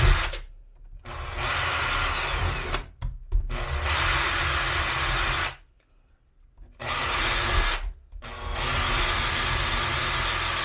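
Cordless drill-driver spinning a diamond burr against the cutter teeth of a worn chainsaw chain, grinding the steel to sharpen them. It runs in five bursts of about one to three seconds each, and its high motor whine rises as it spins up each time.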